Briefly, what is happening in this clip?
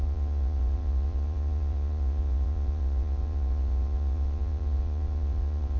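Steady electrical mains hum with a stack of buzzy overtones, the background of the recording chain.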